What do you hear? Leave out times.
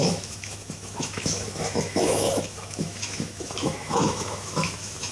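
Norwich Terrier gnawing a bone: irregular wet chewing and crunching noises, coming in uneven bursts.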